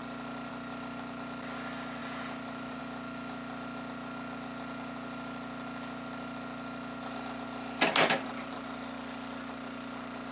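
Hot-air rework station blower running with a steady hum while it blows hot air to melt the solder on a small EEPROM chip. About eight seconds in comes a brief, loud clatter as the hot-air handpiece is set back in its metal holder.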